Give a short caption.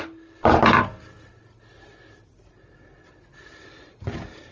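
Wooden knocks and clatter of lengths of wood being handled on a workbench.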